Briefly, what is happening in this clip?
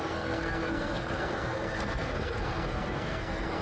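Side-by-side UTV running steadily down a dirt road: engine drone with wind and road noise, heard from on board.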